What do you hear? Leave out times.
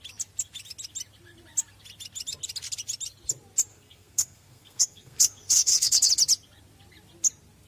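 Male olive-backed sunbird singing: a quick run of high, sharp chirps and single notes.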